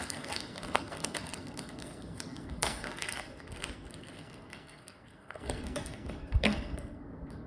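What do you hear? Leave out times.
Clear plastic bag crinkling and rustling while it is handled and opened, with small clicks and taps from the parts inside.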